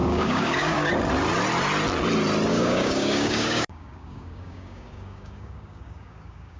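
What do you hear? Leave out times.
Mercedes-AMG car engine revving hard with tyres screeching in wheelspin.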